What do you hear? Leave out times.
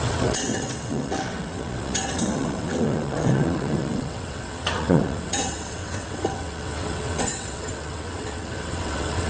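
Steady low machine hum of a nitrogen cylinder-filling setup during charging, with scattered metallic clinks and knocks from the gas cylinders and their fittings.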